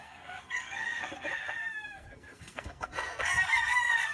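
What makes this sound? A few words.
rooster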